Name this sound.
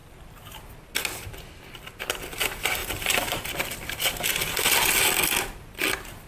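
paper wrapper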